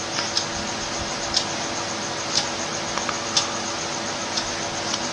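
Pen scratching on paper while resistor zigzags are drawn, with a faint tick about once a second over a steady low hum.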